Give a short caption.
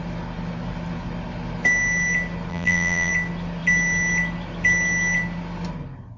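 Countertop microwave oven running with a steady low hum.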